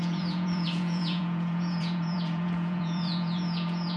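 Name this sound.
chicks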